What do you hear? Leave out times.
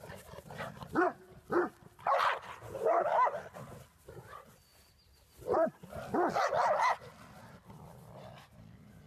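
Dogs fighting.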